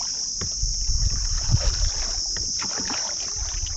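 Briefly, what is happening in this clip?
Water splashing and lapping around a small wooden river boat, with scattered small knocks. Over it runs a steady high-pitched shrill drone, like an insect chorus.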